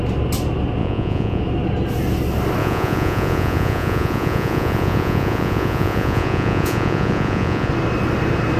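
Inside a NefAZ-5299 city bus on the move: a steady low engine drone and running noise, with a broad hiss that comes in about one and a half seconds in and holds. Two short clicks sound, one near the start and one about six and a half seconds in.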